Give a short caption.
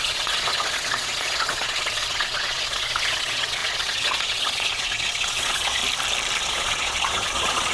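Pieces of fish going into hot oil in a stainless steel frying pan.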